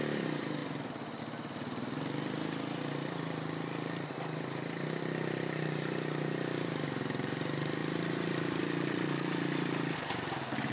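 Motorcycle engine approaching along a track, its pitch dipping at first, then running steadily and slowly rising before it drops away about ten seconds in.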